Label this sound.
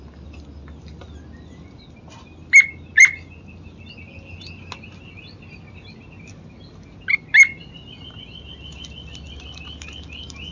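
bulbul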